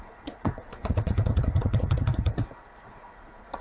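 Computer keyboard keys clicking in a quick, dense run of keystrokes lasting about two seconds, then a couple more key or mouse clicks near the end.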